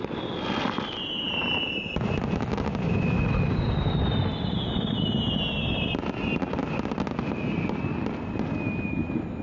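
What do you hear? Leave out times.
Fireworks display: a rapid, continuous run of bangs and crackling from bursting shells and ground fountains, with several whistles that fall in pitch.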